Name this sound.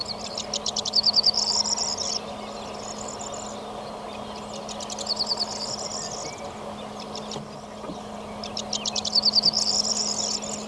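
songbird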